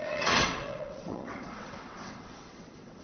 Via 1° Maggio, Bernate VA, Italia - Fattoria con oche e piccioni e mucche
Bernate VA, Italy, 11 December 2018, 14:56